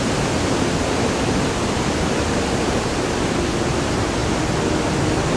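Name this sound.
waterfall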